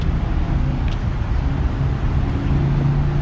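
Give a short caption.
Steady road traffic on a wide city boulevard.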